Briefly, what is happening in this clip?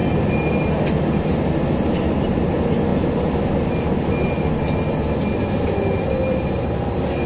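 Scania OmniLink city bus heard from inside the cabin, pulling away from a stop.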